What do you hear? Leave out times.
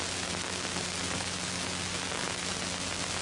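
Steady hiss and static from an old videotape transfer, with a low electrical hum and scattered faint clicks.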